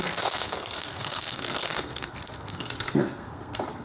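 Foil wrapper of a Donruss football card pack being torn open and crinkled by hand: a quick run of crackles that dies away about two and a half seconds in.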